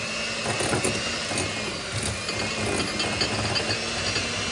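Electric hand mixer running steadily, its beaters creaming chunks of butter and cream cheese in a glass bowl, with irregular knocks and clatter as the beaters strike the lumps and the bowl.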